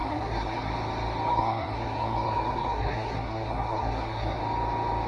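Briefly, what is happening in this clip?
Pressure washer running steadily while its lance sprays water across block paving.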